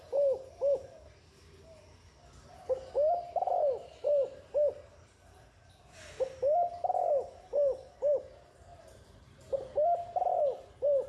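Female spotted dove cooing: phrases of five or six short, low coos, one phrase about every three and a half seconds.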